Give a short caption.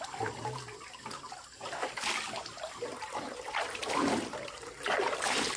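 Water trickling and splashing in irregular bursts.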